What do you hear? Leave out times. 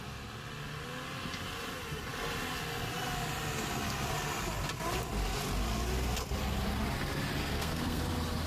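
Engine of a custom-built LuAZ off-road vehicle revving up and down as it works over rough ground.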